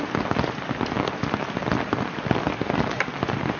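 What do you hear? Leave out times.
Heavy rain falling steadily, with many close drops pattering on a plastic tarp shelter.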